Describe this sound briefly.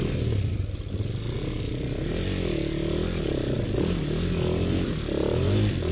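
Husaberg dirt bike's single-cylinder engine revving hard and easing off again and again while riding through a river, with a steady wash of water noise under it.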